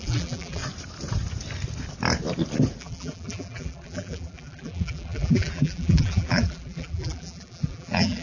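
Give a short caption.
Pot-bellied pigs and six-week-old piglets grunting, short grunts coming at irregular intervals, a few of them louder than the rest.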